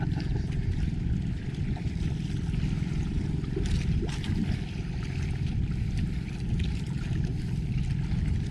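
Steady, low noise aboard a small outrigger fishing boat at sea, with water washing against the hull.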